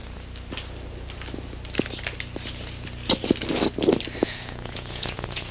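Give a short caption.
A large paper map being unfolded and handled, crinkling and rustling in scattered small clicks.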